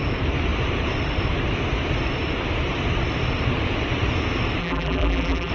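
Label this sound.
waterfall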